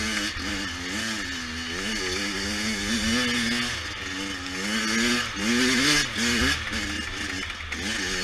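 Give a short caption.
A 100cc dirt bike engine revving hard.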